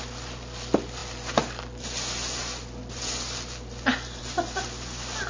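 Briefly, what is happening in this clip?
Plastic wrapping and bubble wrap rustling and crinkling as a glass is unwrapped.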